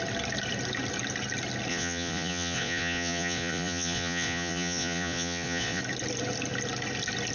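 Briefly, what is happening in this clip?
Aquarium aeration bubbling and water trickling steadily, with many fine pops of bubbles breaking at the surface.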